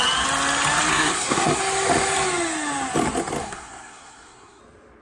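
Electric hand mixer running at speed, its beaters whipping egg whites toward stiff peaks in a glass bowl, with a few knocks of the beaters against the bowl. The motor sound dies away about four seconds in.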